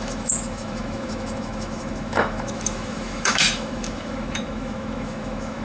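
A few sharp, light clicks of a precision screwdriver and small parts being handled during phone reassembly: one about half a second in, another near the middle, and a close pair a little later, over a faint steady hum.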